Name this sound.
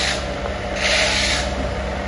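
trowel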